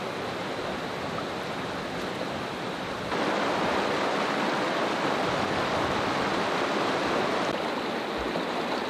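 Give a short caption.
Shallow mountain stream running over rocks, a steady rush of water.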